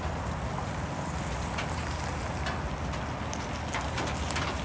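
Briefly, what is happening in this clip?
Rain falling, with scattered drops ticking sharply on a nearby surface over a steady low hum.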